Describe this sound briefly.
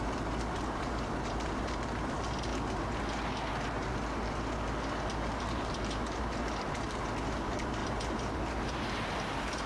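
Loud, steady rush of wind and road noise from a moving vehicle, with a rapid clatter of horses' hooves trotting on tarmac.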